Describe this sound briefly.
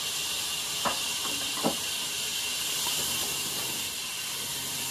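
Large band saw running and cutting through a wooden slab fed by hand: a steady, hissing rasp of the blade.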